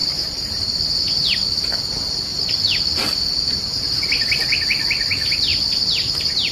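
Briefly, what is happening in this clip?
Steady high-pitched drone of a forest insect chorus.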